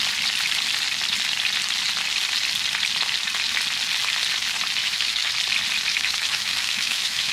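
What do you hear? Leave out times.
Lamb entrecote frying over a wood fire: a steady sizzle with fine crackles.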